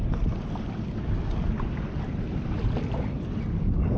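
Wind buffeting the microphone as a low, uneven rumble over sea water lapping at a kayak, with a few faint ticks.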